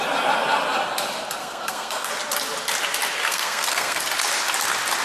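Audience laughing, giving way to applause from about half a second in, with many hand claps that carry on steadily.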